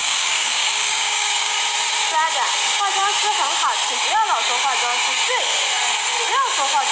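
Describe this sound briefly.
Handheld hair dryer running steadily, a continuous hiss of blown air, with voices talking over it now and then.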